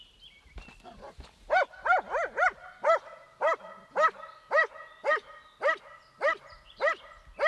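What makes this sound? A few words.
dog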